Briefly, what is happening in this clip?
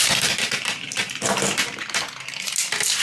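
Metal Beyblade spinning tops being launched onto a plastic tray and spinning there, giving many sharp clacks as they strike each other and the tray rim, with several longer rasping bursts from the launcher.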